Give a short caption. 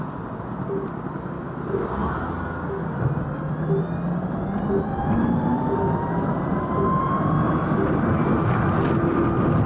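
Street traffic at a city junction.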